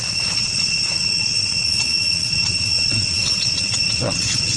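Steady, high-pitched drone of insects calling in the undergrowth, holding a constant pitch throughout, with a short voice-like call about four seconds in.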